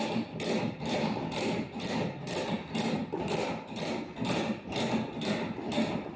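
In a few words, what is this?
car jack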